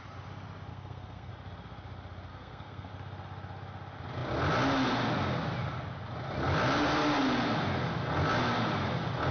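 Yamaha R15 V4's 155 cc liquid-cooled single-cylinder four-stroke engine idling through its stock exhaust for about four seconds, then revved in a few throttle blips, each rising and falling back to idle, with another starting near the end.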